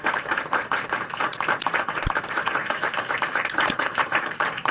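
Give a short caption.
Audience applauding: many people clapping steadily in a sustained round of applause.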